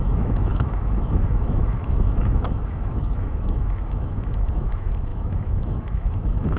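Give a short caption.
Wind rushing over the microphone of a camera on a road bike descending fast, as a steady low rumble.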